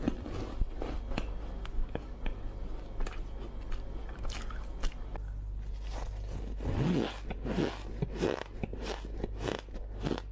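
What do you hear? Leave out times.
Close-miked biting, crunching and chewing of frozen shaved ice.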